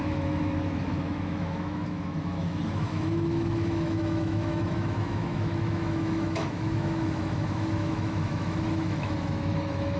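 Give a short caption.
Komatsu PC200 hydraulic excavator digging soil, its diesel engine running steadily under load with a steady hum.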